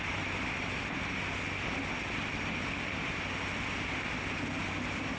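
Steady hiss and low hum of an early-1930s film soundtrack, with no other sound standing out.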